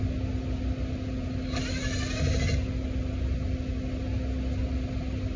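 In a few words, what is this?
cordless drill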